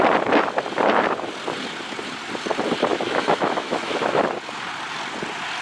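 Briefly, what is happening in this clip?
John Deere tractor's diesel engine running under load while pulling a mounted plough through stubble.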